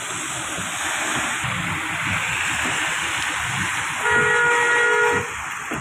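Steady hiss of tyres on a wet road in rain, with a car horn sounding one steady two-tone blast for about a second near the end. A single sharp click just after the start.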